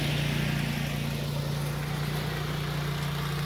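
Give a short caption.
Z-Beast zero-turn mower's engine running at a steady speed as it tows a lawn sweeper.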